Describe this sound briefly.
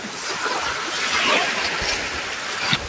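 Small sea waves breaking and washing up a sand and shell beach among rocks.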